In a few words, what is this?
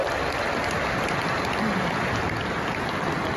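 applause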